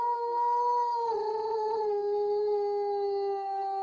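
German Shepherd dog howling one long, steady note, which drops slightly in pitch about a second in.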